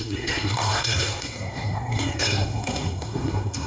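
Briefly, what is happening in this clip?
A metal spoon and chopsticks clinking and scraping against ceramic plates while eating. The clinks are irregular and scattered, and some ring briefly.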